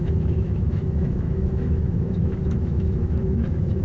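Steady low rumble with a faint even hum inside an aerial tramway cabin as it travels up its cables.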